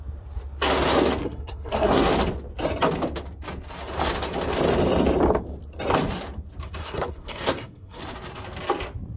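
Steel tie-down chain rattling and clinking in several runs as gloved hands gather the loose links and wrap them at a ratchet binder, taking up the slack.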